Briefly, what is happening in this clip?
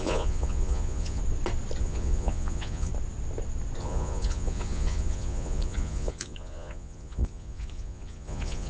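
Close-miked eating sounds of a person eating rice and curry by hand.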